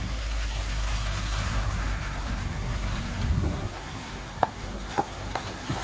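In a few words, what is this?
wind noise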